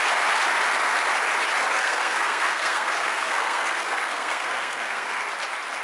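Audience applauding at the end of a lecture, the applause slowly dying down.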